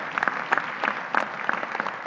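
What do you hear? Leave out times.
Audience applauding.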